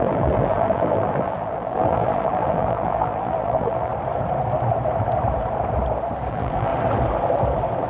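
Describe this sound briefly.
Shallow creek water running over stones, steady.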